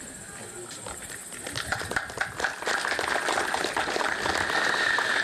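Audience applause after a speech: a few scattered claps about half a second in build into denser, steady clapping from a seated crowd.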